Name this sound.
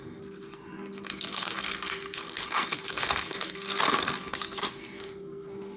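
card pack wrapper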